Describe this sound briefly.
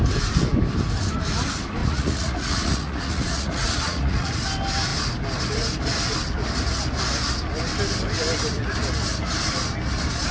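Steam-driven vertical frame saw cutting through a log.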